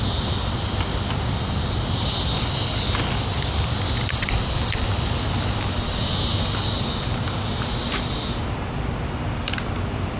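Steady high-pitched insect chorus that stops about three-quarters of the way through, with a few sharp clicks around the middle over a low background rumble.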